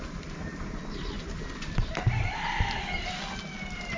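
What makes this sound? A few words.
rooster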